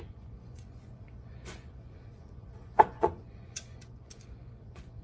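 Kitchen knife knocking and clicking on a wooden cutting board while cutting papaya: a few scattered light clicks, with two sharper knocks close together about three seconds in, over a faint steady low hum.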